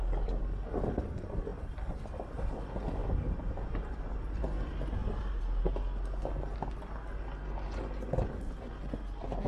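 Isuzu D-Max pickup's diesel engine running low and steady as it crawls up a steep, washed-out rocky track in low range. Loose stones crunch and knock irregularly under the tyres, and these knocks are the loudest sounds.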